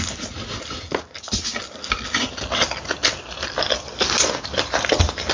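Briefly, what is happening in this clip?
A person eating: chewing and biting through pork and rice with wet mouth sounds and many short sharp clicks.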